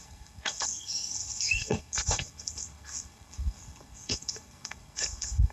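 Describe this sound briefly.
Small hand trowel scooping and scraping potting soil in a plastic planter: a string of soft, irregular scrapes and taps, faint overall.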